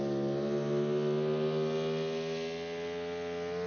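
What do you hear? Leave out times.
Pro stock 4x4 pulling truck's engine at full throttle hauling the weight sled: the revs climb as it launches.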